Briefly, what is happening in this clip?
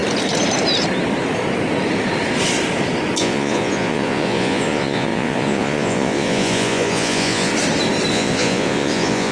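Steady rushing of a small mountain river, an even hiss.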